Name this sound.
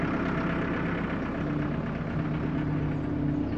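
diesel engine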